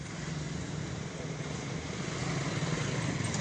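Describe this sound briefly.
Engine and road noise heard from inside a crowded passenger jeepney in motion: a loud, steady low rumble with voices in the background.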